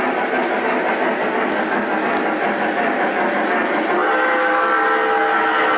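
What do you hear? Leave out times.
Lionel O-gauge Southern Pacific GS-2 steam locomotive running on track with a steady running noise.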